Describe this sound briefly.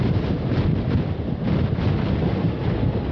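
Loud wind buffeting the microphone held out of a moving diesel multiple unit (DMU) train, over the train's steady running noise.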